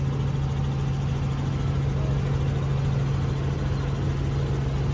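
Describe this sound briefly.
Small helicopter's engine and rotor drone heard from inside the cabin in flight: a steady low hum with rushing noise over it.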